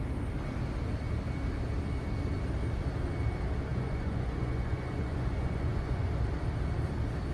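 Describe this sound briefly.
Steady, loud machinery noise of a ship's engine room: a constant low rumble with a faint high whine over it.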